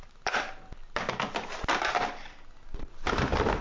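Cardboard boxes being shifted about and set down on a wooden workbench: rough scraping mixed with a run of sharp knocks and thumps.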